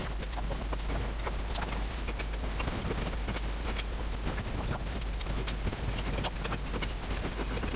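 Close-miked eating sounds: slurping and chewing of saucy noodles, a dense, irregular run of wet mouth clicks and smacks.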